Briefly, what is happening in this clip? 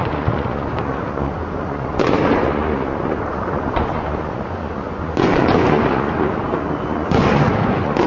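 Fireworks going off: aerial shells and building-mounted pyrotechnics banging and crackling.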